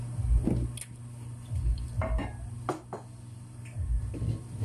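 Spoons and cups clinking against plates and dishes at a meal table: a few scattered short clinks with some dull knocks.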